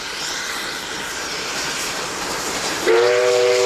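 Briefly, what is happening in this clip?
A passenger train headed by a diesel locomotive and steam locomotive 5917 passing at speed.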